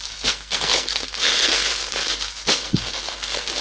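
Plastic bags full of Lego pieces crinkling as they are picked up and shuffled across a table, with a few sharper clicks.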